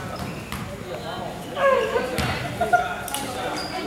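Voices calling out during a basketball game, loudest about halfway through, with a few separate thuds of a basketball bounced on a hardwood court.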